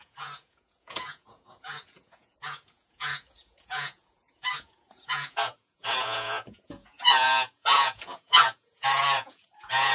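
Domestic poultry calling: a quick run of short calls, with longer, louder calls from about five and a half seconds in.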